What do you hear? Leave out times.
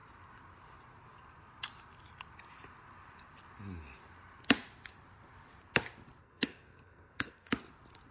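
Close-miked eating of rice and red kidney beans off a spoon: irregular sharp clicks and smacks of chewing and spoon handling, over a steady background hiss.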